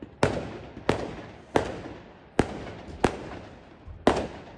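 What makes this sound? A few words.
fireworks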